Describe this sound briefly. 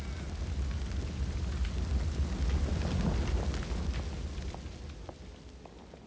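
A car crash.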